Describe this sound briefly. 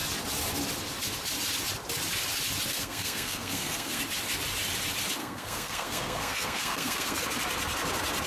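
A sponge scrubbing a wet, foam-covered glass-ceramic cooktop in quick back-and-forth strokes, rubbing loose burnt-on residue that a degreaser spray has lifted.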